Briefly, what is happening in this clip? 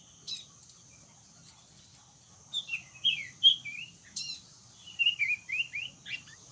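Common iora singing busily: bursts of quick, short, falling whistled chirps and chattering runs of notes, broken by brief pauses.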